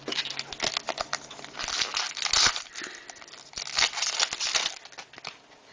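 Foil wrapper of a 2011 Topps Chrome football card pack crinkling and tearing as it is ripped open, with the cards inside being handled. The crinkling dies down about five seconds in.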